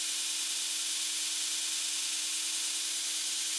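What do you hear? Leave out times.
Northridge 2x60 belt grinder running steadily while a steel bar's edges are chamfered against its belt in a chamfer fixture: a constant grinding hiss over a steady motor hum.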